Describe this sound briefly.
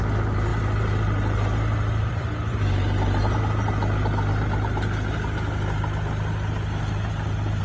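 Heavy diesel engine of earthmoving machinery running steadily with a low hum.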